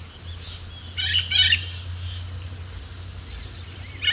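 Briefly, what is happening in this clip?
Several wild birds singing together: scattered short chirps and warbled phrases.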